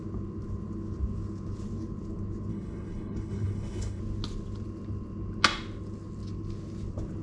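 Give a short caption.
Soft handling sounds of gloved hands moving a bowl and a bottle on a kitchen counter, over a steady low hum.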